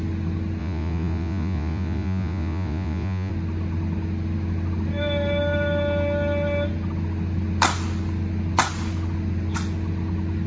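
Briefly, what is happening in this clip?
Sharp wooden clacks of honor-guard rifles being slapped and caught during a rifle-spinning drill, about a dozen scattered through, over a steady low hum.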